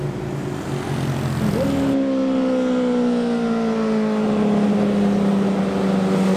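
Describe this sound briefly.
Sport motorcycles passing one after another on a winding road, their engines revving and dropping off through the corners.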